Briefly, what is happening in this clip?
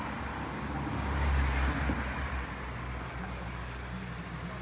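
Road traffic passing on a city street over a steady low engine hum. Vehicles swell past a couple of times early on.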